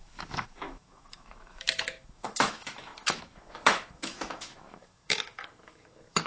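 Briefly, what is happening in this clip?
Parts of a homemade chain-reaction machine being set off: an irregular string of sharp clicks, taps and clacks as small balls and metal pieces drop, roll and strike one another.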